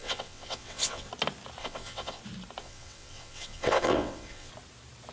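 Hand wire stripper cutting and stripping small electrical wires: a few light clicks and snips, then one loud sharp clack about four seconds in.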